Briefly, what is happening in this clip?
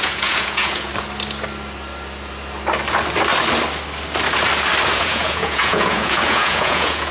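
Hydraulic excavator tearing apart a wood-frame house: wood cracking and splintering and debris crashing down in repeated bursts, over the steady running of the excavator's engine.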